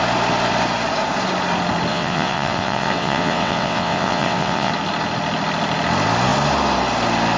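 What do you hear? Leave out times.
1983 Kubota B6100 compact tractor's three-cylinder diesel engine running as the tractor drives. The engine speed shifts several times.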